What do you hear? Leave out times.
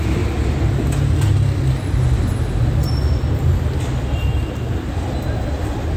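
Steady low rumble of outdoor background noise, with a few faint brief high chirps.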